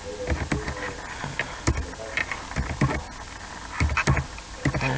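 Typing on a laptop keyboard: irregular key clicks, about two a second.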